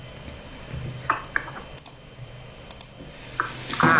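A few scattered, sharp clicks at a laptop's keyboard and touchpad, with a short burst of a man's voice near the end.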